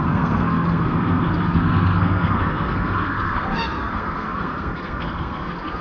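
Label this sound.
animal calls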